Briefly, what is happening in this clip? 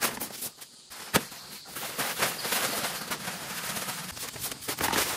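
Footsteps on plastic tarpaulin sheeting laid over a bamboo-slat floor.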